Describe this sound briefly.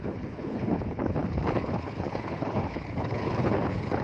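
Traffic on an open road: a motor vehicle running, with wind buffeting the microphone in short gusts.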